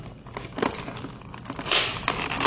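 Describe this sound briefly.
Stiff clear plastic blister packaging being pried open and handled.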